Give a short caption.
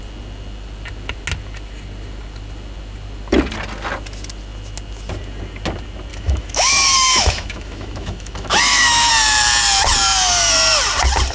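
Makita rotary hammer's electric motor being switched on for a test after repair: two short trigger pulls, each falling in pitch as it winds down.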